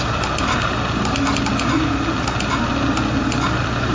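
Light, irregular clicking at a computer as a printer-driver setup wizard is stepped through: a dozen or so sharp clicks, bunched together around the middle, over a faint steady hum.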